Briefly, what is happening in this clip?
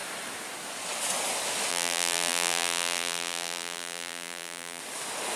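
Black Sea surf: waves breaking on the shore.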